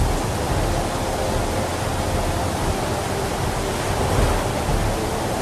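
A large surge of floodwater breaking against and over a concrete riverside wall: a steady rush of churning, crashing water.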